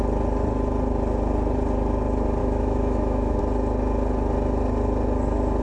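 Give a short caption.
A fishing boat's engine running steadily at a constant speed, a loud even drone that holds one pitch throughout.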